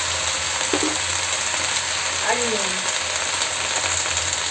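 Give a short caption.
Freshly washed mustard greens sizzling steadily in hot oil in a kadai.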